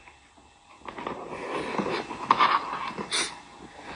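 A person sniffling and breathing noisily through a stuffy nose, with a short sharp sniff near the end; he takes it for a cold coming on.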